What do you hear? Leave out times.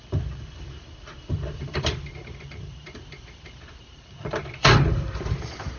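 Several sharp knocks and clunks.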